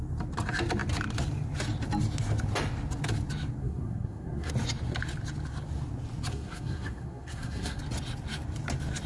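Scattered small plastic clicks and rattles of wiring-harness connectors being handled and pressed at their sockets, over a steady low rumble.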